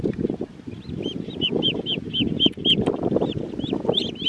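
Ducklings peeping in a quick string of short, high calls, several a second, while they are grabbed and lifted by hand, with rustling of grass and handling noise underneath.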